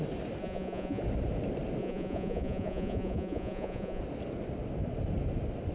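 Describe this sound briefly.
Low, shifting rumble of wind and sea around a small boat at sea.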